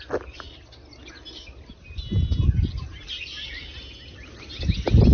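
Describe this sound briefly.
Small birds chirping in quick, repeated short calls.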